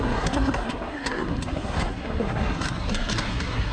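Mountain bike running fast down a rough trail: a steady low rumble of tyres and wind on the camera microphone, broken by many sharp clicks and rattles from the bike over bumps.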